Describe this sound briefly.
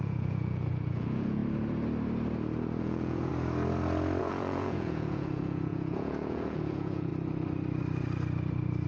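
Honda Forza 300 scooter's single-cylinder engine through its exhaust, revving up and easing off several times.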